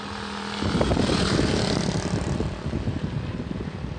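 Wind buffeting the microphone of a moving bicycle, a loud low rumble that starts abruptly about half a second in. Before it, a steady low hum.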